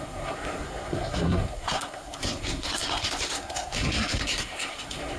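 A caged pet dove or pigeon cooing softly a couple of times, with scattered sharp clicks.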